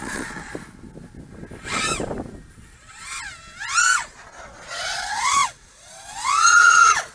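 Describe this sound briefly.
Brushless motors and propellers of an HGLRC Sector 5 V3 FPV quadcopter on a 6S battery whining through a series of throttle punches.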